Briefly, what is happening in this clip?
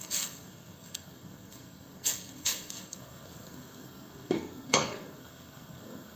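Metal spoon stirring soup in a stainless steel pot, scraping and knocking against the pot in a series of separate strokes.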